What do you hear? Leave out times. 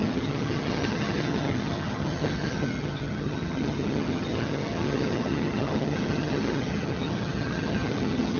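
Double-stack intermodal container well cars of a freight train rolling past at close range: a continuous rumble and clatter of steel wheels on rail, swelling louder a few times.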